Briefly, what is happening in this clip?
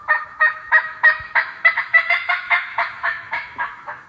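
Turkey calling.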